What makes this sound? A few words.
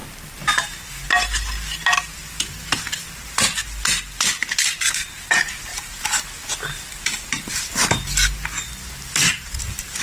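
firewood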